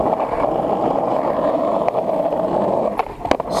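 Skateboard wheels rolling steadily on asphalt. Near the end the rolling briefly drops out around a couple of sharp clacks, the board popped into a kickflip and landed.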